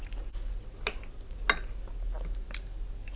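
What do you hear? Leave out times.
Close-up sounds of a person chewing and eating fried potatoes, with many short, sharp mouth clicks and smacks scattered through. A fork clinks now and then on a china plate, over a steady low hum.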